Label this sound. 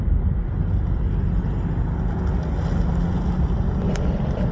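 car engine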